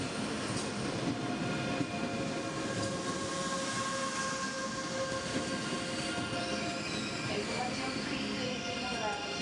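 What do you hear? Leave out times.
ICE 3 high-speed train pulling into the station, slowing.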